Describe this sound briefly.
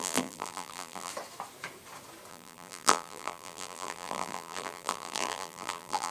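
Rustling of plastic wrap and cardboard packaging as a part is lifted out of a box.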